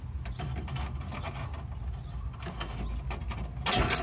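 Pliers working a stiff wire end in car dashboard wiring: faint clicks and scrapes over a low steady hum, with one louder short rasp about three and a half seconds in.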